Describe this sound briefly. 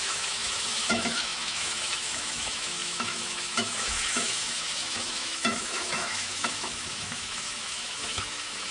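Zucchini slices and chopped onion sizzling in oil in a frying pan.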